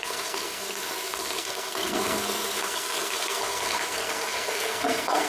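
Onions, curry leaves and mustard seeds frying in hot oil in an aluminium pressure cooker as sliced radish and brinjal are added: a steady sizzling hiss.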